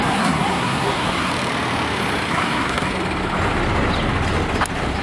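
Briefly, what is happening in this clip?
Peterbilt 520 McNeilus rear-loader garbage truck running, its engine and packer hydraulics working steadily.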